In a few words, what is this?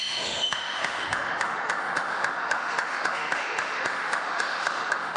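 shoe squeak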